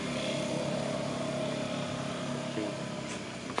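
A steady engine hum that swells and then eases off, like a motor vehicle passing, with a single sharp click near the end.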